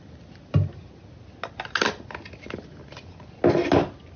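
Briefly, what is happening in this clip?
Handling a plastic Distress Ink pad over crinkled paper: scattered light taps and rustles.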